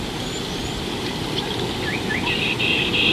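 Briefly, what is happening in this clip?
Dry-bush waterhole ambience.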